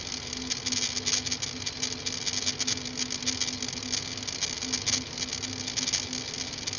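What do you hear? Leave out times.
Steady hiss with constant fine crackling over a low electrical hum from a nest-box webcam's microphone, with no distinct event.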